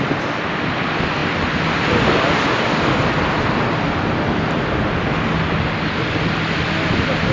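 A steady wash of distant outdoor city ambience heard from high above, with wind buffeting the microphone.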